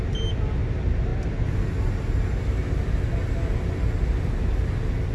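Hyundai WIA VX-650/50 vertical machining center running, a steady low hum and rumble from its 50-taper spindle head and axis drives, with a short high tone about half a second in.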